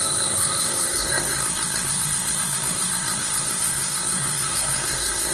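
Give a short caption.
Electric motor spinning a brushed rotary switch at roughly 3,000 rpm: a steady whine of several tones over a high hiss.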